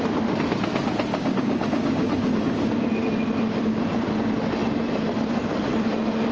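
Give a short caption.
Freight cars of a long mixed freight train rolling steadily past at close range, steel wheels rumbling on the rails, with a steady low hum.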